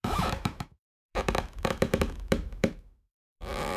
Sound effects > Human sounds and actions
Creaky Floorboards
A recording of squeaky and creaking floorboards. A lengthier recording was edited down into useful fragments and in this sound file they have been placed end-to-end with a short silence between each, facilitating easy editing down to just the bits that are most suitable to you. Recorded using a pair of Sennheiser MKH8040s in XY configuration.
footsteps, creak, floorboards, creaking, floor, squeak